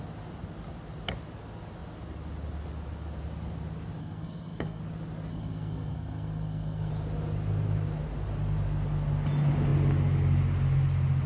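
Two sharp rifle shots from a Remington 783 bolt-action in .300 Win Mag, about three and a half seconds apart, the second louder. A steady low rumble runs underneath and swells near the end.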